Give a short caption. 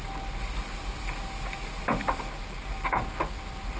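Low rumble of a vehicle driving on a wet road, picked up by a GoPro mounted on its roof.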